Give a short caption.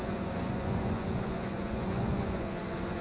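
XK Detect X380 quadcopter's motors and propellers whirring loudly, heard from the camera on board, the pitch shifting up and down as the throttle changes.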